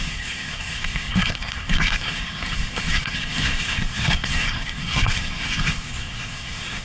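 Skis sliding and scraping over packed, cut-up snow in uneven swishes, with a heavy thump about two seconds in and a sharp click about a second later.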